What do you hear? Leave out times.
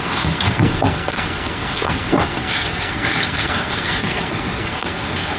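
Pages of a hardcover picture book being turned and the book handled: paper rustling with scattered light taps and knocks.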